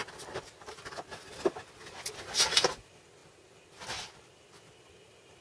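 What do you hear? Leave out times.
Handling of a homemade MDF table saw sled: a run of clicks, knocks and short scrapes as its pivoting angle arms are moved and set.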